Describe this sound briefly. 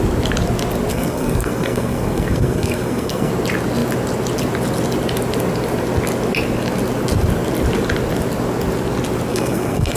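Poodle gnawing and chewing a Virbac C.E.T. VegiDent dental chew, with irregular wet crunching and clicking bites.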